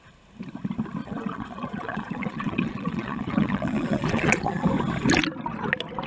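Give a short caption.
Underwater breathing through a scuba regulator: long rushes of exhaled bubbles gurgling past the mask, each starting suddenly after a brief pause for the inhale, about four breaths in all.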